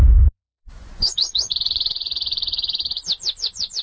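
A deep boom that cuts off about half a second in, then, after a short gap and a click, a songbird singing: a few quick downward-slurred whistles, a rapid high trill lasting about a second and a half, more downward-slurred whistles, and another trill starting near the end.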